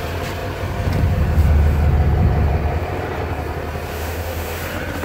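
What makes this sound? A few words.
vehicle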